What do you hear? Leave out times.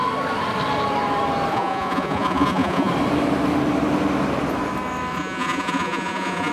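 Sirens of two Seagrave fire trucks responding past the listener.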